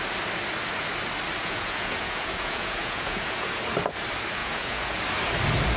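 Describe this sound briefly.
Steady rush of flowing river water.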